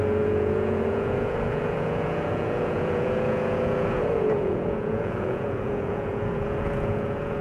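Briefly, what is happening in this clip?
Car engine and road noise heard from inside a moving car.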